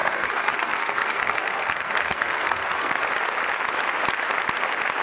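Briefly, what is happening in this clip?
Large audience applauding.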